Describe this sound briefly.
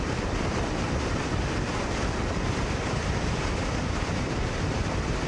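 Steady rush of wind on the microphone from a Honda VTR250 motorcycle cruising at about 110–115 km/h, with the V-twin engine and tyre and road noise under it.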